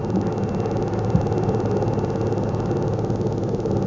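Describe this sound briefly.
Steady mechanical running noise with a low hum and a fast, even flutter.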